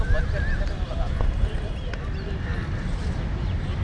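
Outdoor city ambience: a steady low rumble of distant traffic, with bird calls and faint voices of people nearby, busiest in the first second or so.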